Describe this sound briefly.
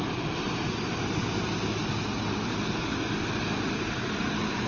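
Tugboat's diesel engines running steadily under way, a continuous low drone, with the rush of its bow wave and wind noise.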